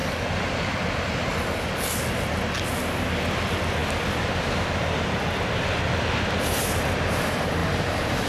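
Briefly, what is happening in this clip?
Twin Caterpillar 3512 diesel engines of a loaded inland container motor ship droning steadily as it passes under way, the low hum growing a little louder as the ship comes closest, over a rush of water and wind.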